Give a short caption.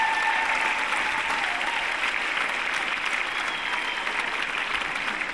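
Audience applauding with dense, steady clapping that slowly tapers off.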